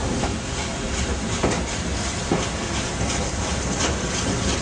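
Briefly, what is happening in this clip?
Steam-hauled train running, heard from an open coach window: the coaches' wheels clicking irregularly over rail joints and pointwork, under a steady rush of running noise, with the three-cylinder A1 Pacific 60163 Tornado working at the head of the train.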